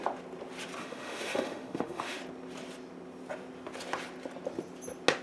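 A utensil tossing oil-coated diced potatoes in a plastic bowl: soft, irregular scrapes and clicks, with one sharper knock about five seconds in. A steady low hum runs underneath.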